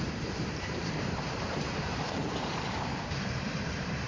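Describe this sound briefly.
Freight train rolling past with a steady, loud rumble of cars on the rails.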